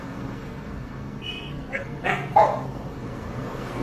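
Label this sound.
dog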